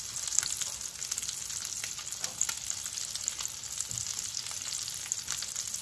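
Wild-game burger patties searing in hot olive oil in a cast-iron skillet: a steady sizzle with many small pops and crackles.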